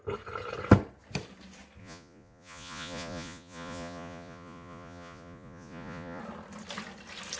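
A few sharp clicks, then from about two and a half seconds in soapy wash water runs out of a KUPPET twin-tub portable washer's drain hose and splashes into a plastic bucket, the machine being drained after its wash cycle.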